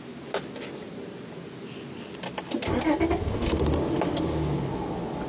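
A car engine starting about two and a half seconds in, with clicks and rattles as it catches, then running with a low steady rumble. A single sharp click comes about half a second in.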